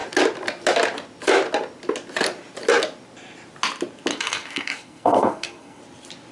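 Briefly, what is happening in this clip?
Plastic art markers clicking and clattering against each other and a plastic cubicle organizer as they are handled and slotted in.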